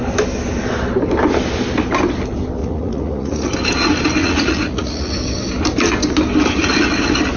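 Light clicks, rattles and rubbing from a switched-off vintage upright vacuum cleaner being handled, its handle tilted back; the sharpest clicks come about five and a half seconds in.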